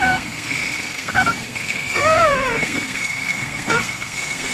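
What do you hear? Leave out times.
Newborn Chihuahua puppies whimpering.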